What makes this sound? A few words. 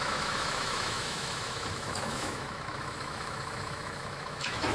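vehicle engine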